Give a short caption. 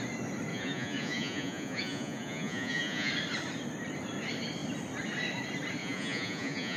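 Rainforest ambience: a steady high-pitched insect drone with many birds calling in short, scattered chirps, over a low steady rushing background.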